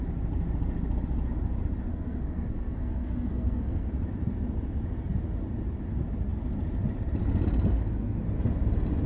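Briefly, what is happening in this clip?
NIR 80 Class diesel-electric multiple unit pulling away past the platform.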